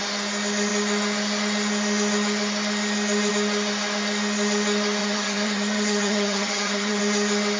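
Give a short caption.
Old Ryobi random orbit sander switched on.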